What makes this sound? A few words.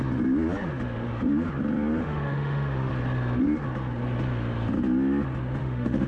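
motorcycle engine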